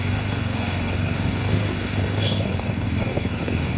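BMW R1250 GS Adventure's boxer-twin engine running steadily at low speed, heard from the pillion seat with wind rushing over the microphone.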